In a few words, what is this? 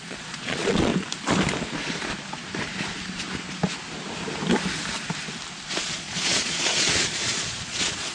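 rustling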